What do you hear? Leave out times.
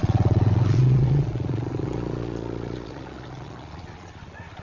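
Small motorcycle riding past.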